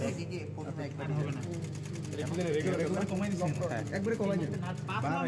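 Juki DDL-5550N industrial single-needle lockstitch sewing machine stitching, a fast even clatter that starts about half a second in and runs until near the end, with voices over it.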